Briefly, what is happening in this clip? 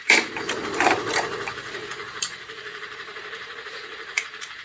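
Scattered small clicks and taps of metal tools and brass tattoo-machine parts being handled on a workbench.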